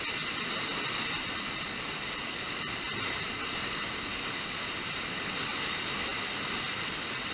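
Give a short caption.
Steady rushing of a waterfall and the whitewater churning below it.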